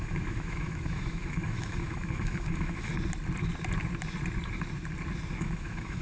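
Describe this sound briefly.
Wind rumble on the microphone of a camera riding on a mountain bike, with the bike rattling over a rough dirt trail in scattered clicks and knocks.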